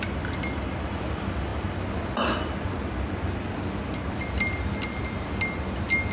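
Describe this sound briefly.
Ice cubes clinking against a cut-glass tumbler of aam panna, the glass ringing with each clink, in two spells of repeated clinks.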